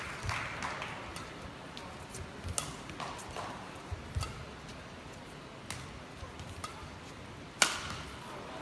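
Badminton rally: rackets hitting the shuttlecock in sharp cracks every second or two, the loudest near the end, with dull thuds of players' footwork on the court.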